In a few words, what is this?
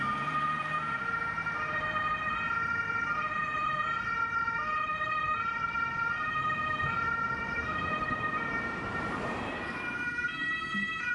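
ambulance siren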